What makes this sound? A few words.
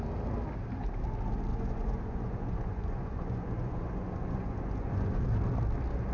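car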